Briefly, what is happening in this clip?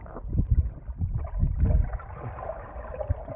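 Muffled underwater sound of a swimming pool heard with the microphone submerged: bubbling and gurgling water with dull knocks and a low rumble from a swimmer kicking with fins.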